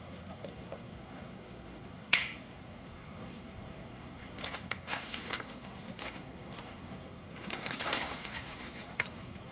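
A plastic flip-top bottle cap snapping shut with one sharp click, then a plastic bag rustling and crinkling in two spells as seasoning is handled and spooned out of it. A steady low hum runs underneath.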